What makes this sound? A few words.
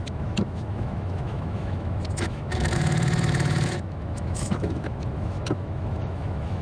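sewing machine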